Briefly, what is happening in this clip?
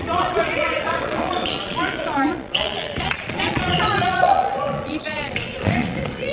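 Basketball game sounds in a gym: a ball bouncing on the hardwood floor, sneakers squeaking, and players and spectators calling out.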